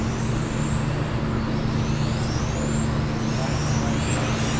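Electric RC touring cars' motors whining on the track. The whine rises in pitch again and again as the cars accelerate, over a steady low hum.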